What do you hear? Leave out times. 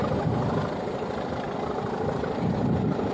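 Diesel-locomotive-hauled passenger train passing at speed.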